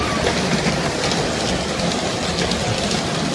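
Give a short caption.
G scale model train running on its track: a steady whir and rattle from the motor and wheels rolling over the rails, with scattered faint clicks.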